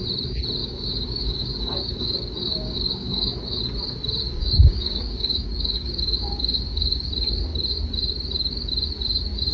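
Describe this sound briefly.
Crickets chirping steadily in a rapid, even pulsing.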